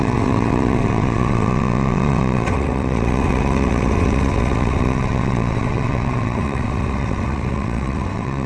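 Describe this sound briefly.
Touring motorcycle engine running under way, its pitch rising and falling as the bike works through the curves.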